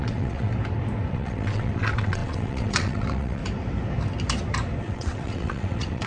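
Hard plastic parts of a phone-holder mount clicking and clattering as they are handled and pushed together: irregular sharp clicks over a steady low hum.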